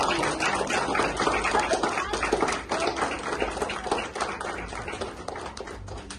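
Applause: many hands clapping in a dense patter that thins out and dies down over the last two seconds.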